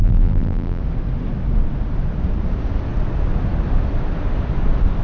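Wind buffeting the microphone outdoors: a steady low rumble, strongest at the start and easing slightly after about a second.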